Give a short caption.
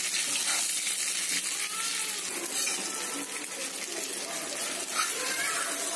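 Stuffed small brinjals frying in hot oil in a kadhai: a steady sizzle.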